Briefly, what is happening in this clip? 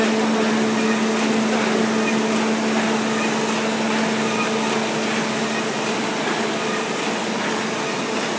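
Nanjiang WFD-430 fully automatic roll-fed paper bag machine running in production: a loud, steady mechanical hum with a constant low drone under a dense rattle of its moving parts.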